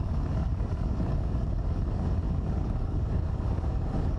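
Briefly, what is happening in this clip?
Motorcycle engine running at road speed under heavy wind rumble on a bike-mounted microphone.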